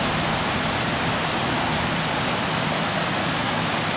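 Steady, even background hiss with no distinct event.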